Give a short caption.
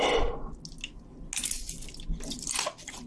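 Close-miked mouth sounds of a person eating spicy fire noodles.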